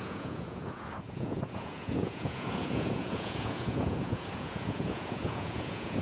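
Rough surf breaking and washing over the boulders of a rock breakwater, with strong wind buffeting the microphone.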